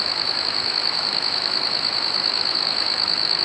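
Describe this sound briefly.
Steady, unbroken high-pitched insect chorus, crickets trilling in the cool morning.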